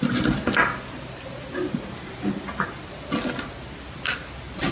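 Small smooth pebbles clicking and knocking faintly against one another and on cardboard as they are picked up and set down, a handful of irregular clicks.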